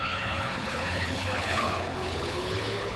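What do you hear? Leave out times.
Engines of several demolition derby cars running loudly at once in the arena, a continuous low mechanical din.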